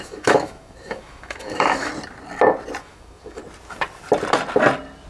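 Irregular clicks, taps and light knocks as a transistor radio's circuit board and its parts are handled and shifted on a wooden workbench.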